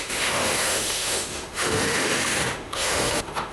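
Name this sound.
bidet bolt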